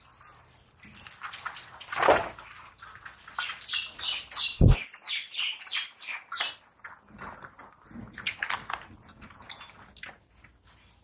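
Soft clicks and smacks of people eating rice by hand from steel plates, with a bird chirping a quick run of short falling notes midway and one sharp knock about four and a half seconds in.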